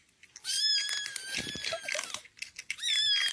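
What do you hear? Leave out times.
A cat eating while it cries out.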